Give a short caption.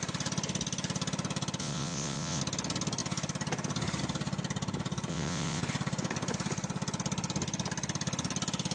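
Small fishing boat's engine running steadily while under way, with a continuous rush of water along the hull.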